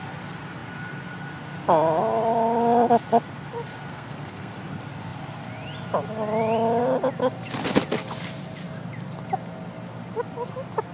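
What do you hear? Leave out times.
Chickens calling.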